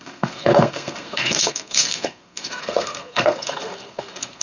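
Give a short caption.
Handling noise on a tabletop: sharp knocks and clacks of small hard objects.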